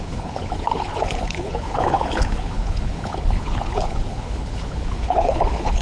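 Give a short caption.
Canoe paddle strokes in calm water.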